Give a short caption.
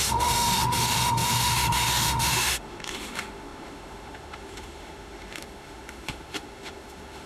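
Black paint being sprayed onto a masked plastic model truck cab.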